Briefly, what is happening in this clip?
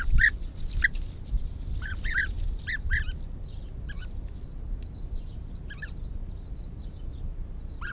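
European bee-eaters calling.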